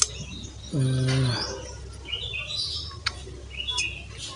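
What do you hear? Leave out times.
Small birds chirping in the background.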